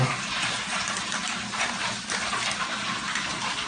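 Handheld herb grinder being twisted to grind dried cannabis: faint crunching with a few light clicks.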